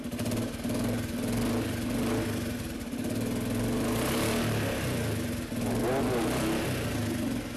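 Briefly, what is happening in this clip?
KTM RC 200's single-cylinder engine revved loudly while the bike stands still, its pitch rising and falling with several blips of the throttle.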